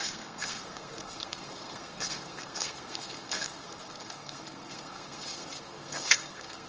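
Dressed watercress being tossed by a gloved hand in a stainless steel bowl: soft wet rustling and squishing with scattered light crackles. There is one sharper click a little past six seconds in.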